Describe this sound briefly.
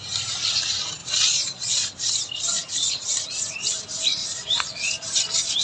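A hand knife shaving the bark of a date palm trunk to open the tapping face for sap.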